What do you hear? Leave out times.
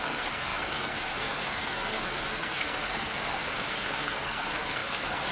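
Steady rain falling: an even hiss with no single drops or other sounds standing out.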